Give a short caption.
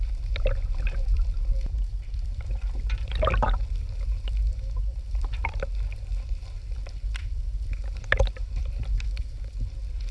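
Scuba diver's regulator breathing, heard underwater on a GoPro.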